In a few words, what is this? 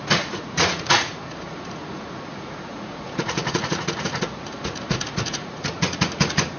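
slot machine door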